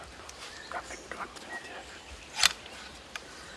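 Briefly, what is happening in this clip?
Sharp metallic clicks from a tranquilizer dart rifle being handled and loaded.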